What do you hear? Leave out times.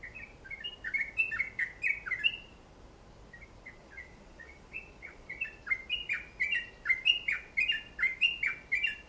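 Caged songbird singing in two bursts of quick, varied chirping notes.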